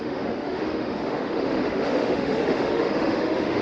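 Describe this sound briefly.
New York City subway R train pulling into an underground station on the far track.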